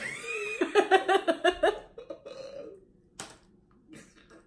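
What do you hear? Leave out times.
A man gagging and retching on a foul-flavoured Bean Boozled jelly bean.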